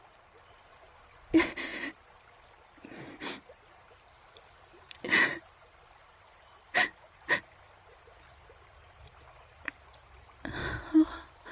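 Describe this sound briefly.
A woman crying without words.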